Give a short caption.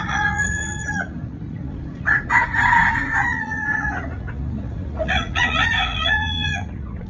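Rooster crowing over and over.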